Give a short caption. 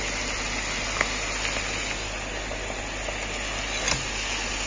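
Pork steaks sizzling steadily in a pan in their marinade sauce with onions and lemon slices, with a few faint clicks.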